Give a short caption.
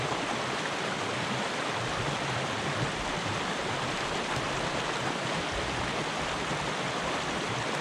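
Pond water rushing steadily through the breach torn in a beaver dam, draining the pond.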